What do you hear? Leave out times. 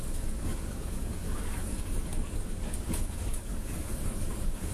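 Steady low rumble of a bus driving along, heard from inside the cab: engine and road noise.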